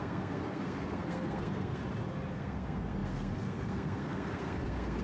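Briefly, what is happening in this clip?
LHB passenger coaches of a train running past at speed: a loud, steady rumble of wheels on rails, with faint clicks scattered through it.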